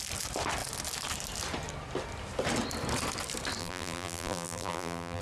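Crinkling and rustling of a wrapped sweet being unwrapped: a run of small, irregular crackles with a few sharper ticks.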